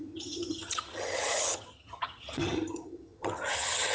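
A person sniffling and breathing hard from the burn of very spicy chilli food: two hissing breaths, with a sharp click about a second in and a few soft knocks.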